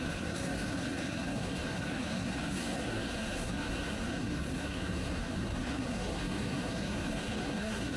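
Fritters deep-frying in a large wok of hot oil: a steady sizzle, mixed with a steady low roar of motorbike street traffic.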